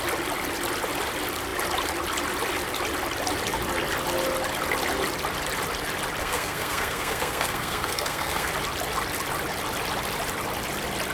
吉安溪, Ji'an Township - Stream
Stream, Drainage channel, Traffic Sound
Zoom H2n MS+XY